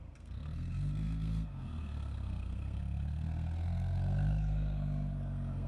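An off-road 4x4's engine revving hard under load, picking up about half a second in. The revs dip briefly, then build again and hold high before easing slightly near the end.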